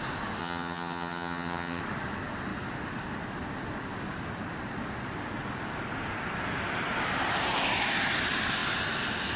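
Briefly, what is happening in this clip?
City transit buses driving past one after another over a steady background of traffic noise.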